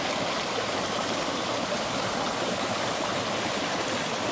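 Running water of a stream: a steady, even rush with nothing else standing out.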